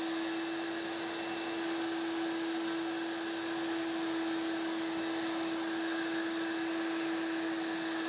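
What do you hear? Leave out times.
Motor of a vintage Hoover Portable Cleaning Center canister vacuum (model 2120) running with a steady whine.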